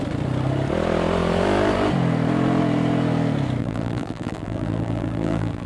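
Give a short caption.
Motocross bike engine heard close up from the rider's onboard camera, loud throughout, its pitch repeatedly climbing as it accelerates through the gears and dropping as the throttle is shut off for the turns.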